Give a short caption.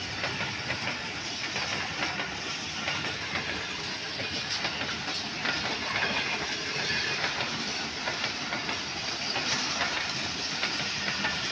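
ZCU-30 diesel locomotive approaching with its engine rumble building.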